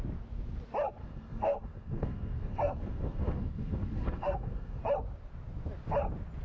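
A dog barking: seven short, sharp single barks, irregularly spaced about a second apart, over a steady low rumble of wind on the microphone.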